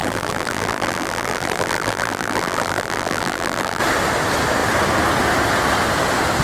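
Steady rushing wash of sea waves along the shore, with no distinct breaks.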